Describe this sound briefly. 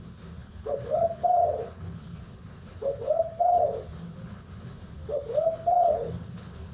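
Spotted dove cooing.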